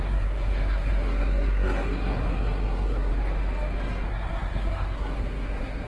Hualien Station, Hualien City - soundwalk
Messages broadcast station, From the station platform, Via underground passage, Then out of the station, Binaural recordings, Zoom H4n+ Soundman OKM II